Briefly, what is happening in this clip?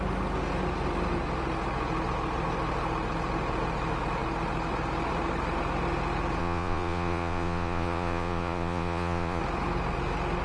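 A heavy 10-wheel dump truck's diesel engine running steadily.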